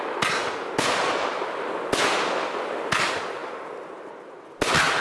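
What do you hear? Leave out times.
Category 4 display fireworks: aerial shells going off in sharp bangs, each trailing away in a fading hiss.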